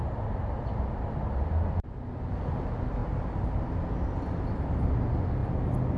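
Steady low rumbling outdoor city background noise. It is broken once by a brief dropout about one and a half seconds in.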